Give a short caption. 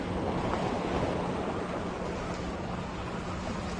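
Ocean waves washing on the shore in a steady rush, with wind on the microphone.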